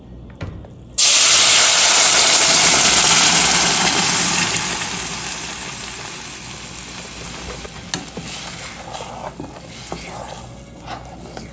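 Blended tomatillo and dried-chile salsa hits hot olive oil in a stainless steel pot with a sudden loud sizzle about a second in, which dies down gradually over the next several seconds as the salsa starts to fry. After that come scattered light clicks and scrapes of a wooden spoon stirring against the pot.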